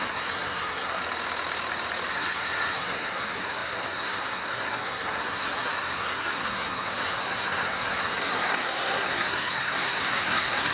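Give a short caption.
Scania R-series tractor unit's diesel engine idling steadily.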